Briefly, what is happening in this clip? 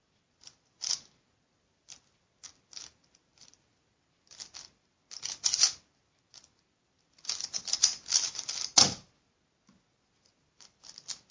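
Plastic 3x3 speedcube being turned fast during a speed-solve: rapid clacking of its layers in bursts of many quick clicks, with short pauses between bursts.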